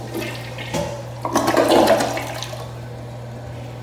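Kohler Cimarron toilet flushing: water rushes and swirls down the bowl, surging loudest about halfway through, then dies down.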